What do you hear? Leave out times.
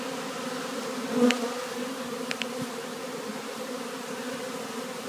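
Steady hum of a swarm of honey bees, many wings beating at once as the swarm moves into a new hive, with individual bees swelling louder as they pass close.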